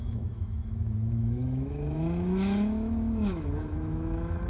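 Nissan GT-R R35's twin-turbo V6 with an aftermarket exhaust, heard from inside a car following it, revving up as it accelerates and then dropping sharply in pitch about three and a half seconds in as it shifts or lifts off, with two short hisses near the top of the rev.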